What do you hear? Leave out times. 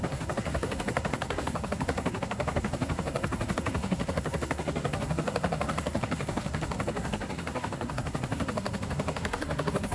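Helicopter rotor and engine noise heard through the aircraft's onboard audio, a steady fast chopping with a hum underneath.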